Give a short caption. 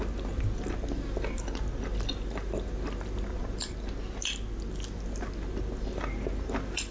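Close-up eating sounds of a person eating rice with mutton curry by hand: chewing, lip smacks and wet clicks coming irregularly, some sharper than others.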